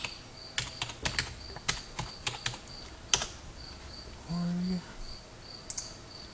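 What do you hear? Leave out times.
Typing on a computer keyboard.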